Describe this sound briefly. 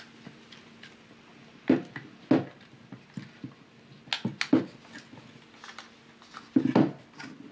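Handling of a 3D-printed plastic 35mm film holder: irregular clicks, taps and knocks as it is moved about and a strip of film is fed through it.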